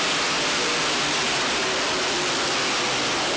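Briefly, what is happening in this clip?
A field of race trucks' engines running at speed around an oval track: a loud, steady, dense engine noise whose pitch drifts up and down as trucks pass.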